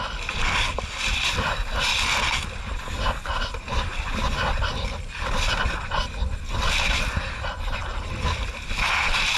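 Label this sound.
kayak paddle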